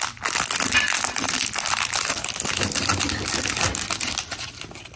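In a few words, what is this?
handling noise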